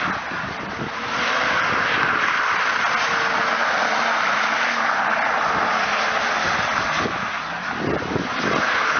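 Chip-tuned BMW E34 525tds turbodiesel straight-six being revved hard while the car drifts, its rear tyres squealing almost without a break. The sound dips briefly about half a second in and again around seven and a half seconds in.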